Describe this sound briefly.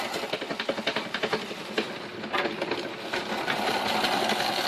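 Homebuilt sand muller running: a washing-machine motor drives a plow and a concrete roller through foundry sand with a steady, rapid rattle. A scraping swells and fades as the plow rubs the side of the barrel, which isn't perfectly round or isn't mounted exactly on center.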